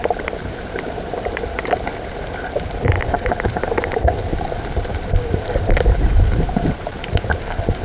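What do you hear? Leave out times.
Underwater sound through an action camera's waterproof housing: a steady muffled hum with scattered clicks and knocks.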